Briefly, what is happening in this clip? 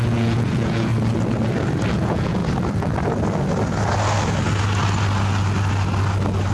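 Wind buffeting the microphone.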